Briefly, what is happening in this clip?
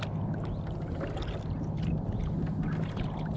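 Water splashing and dripping around a canoe being paddled, over a low steady hum.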